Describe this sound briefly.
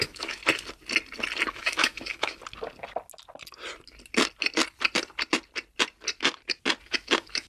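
Close-miked crunching and chewing of battered fried chicken feet, in dense rapid bites.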